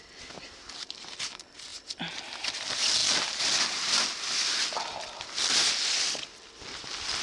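Footsteps crunching through snow: a few faint clicks, then from about two seconds in, louder irregular crunches.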